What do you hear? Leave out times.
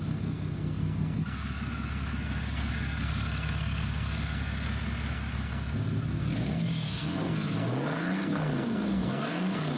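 Ram heavy-duty pickup's 6.7-litre Cummins inline-six turbodiesel idling with a steady rhythmic chug.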